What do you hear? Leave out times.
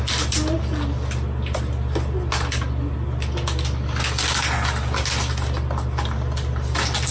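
Intermittent light clicks and taps of plastic toy kitchenware being handled.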